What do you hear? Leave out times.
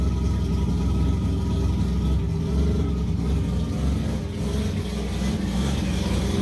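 Three-rotor rotary engine of an RX8 drift car on a cold start after weeks of sitting.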